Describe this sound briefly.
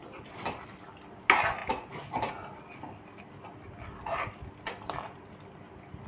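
Metal ladle scraping and knocking against a metal cooking pan while thick chicken curry is stirred: a series of separate scrapes and clinks.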